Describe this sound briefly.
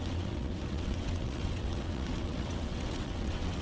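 Heavy rain falling on a moving car, heard from inside the cabin over a steady hum of tyres and engine.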